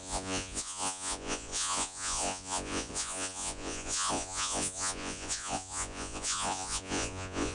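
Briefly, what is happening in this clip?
Crushed ice being bitten and chewed right at a close microphone: a dense, continuous run of crisp crunches.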